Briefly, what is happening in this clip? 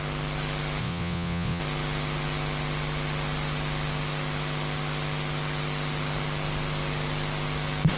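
Steady electrical hum and hiss from the sound system while the wireless microphone is dead, its battery run out.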